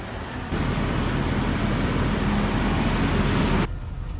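Steady road noise of a moving vehicle, which cuts off abruptly near the end.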